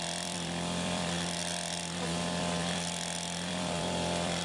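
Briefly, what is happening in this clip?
STIHL petrol brushcutter engine revving up and running steadily at high speed while cutting grass.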